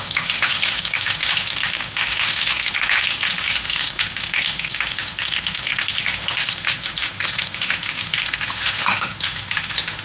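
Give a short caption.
Mini martabak parcels of filled spring-roll wrappers deep-frying in hot oil, with a steady sizzling and crackling.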